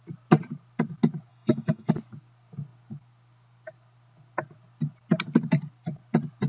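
Computer keyboard keys clicking in two short runs of typing, the second starting about four seconds in, over a steady low hum.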